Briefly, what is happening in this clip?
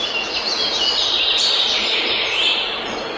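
Many birds calling at once: dense, overlapping high chirps and calls over a steady background hum.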